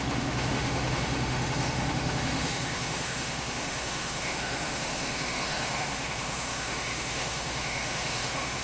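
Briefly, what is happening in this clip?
Homemade bandsaw mill running steadily as its blade rips a teak log lengthwise.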